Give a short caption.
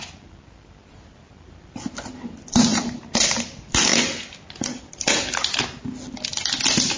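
Tamper seal being torn off a plastic protein-powder tub and the screw lid worked open.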